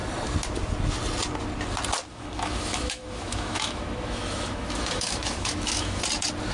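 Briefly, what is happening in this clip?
Plastic CD case crunching and cracking under a Red Wing work boot as it is stomped and ground into pieces: a long run of irregular sharp snaps, some single and some in quick clusters.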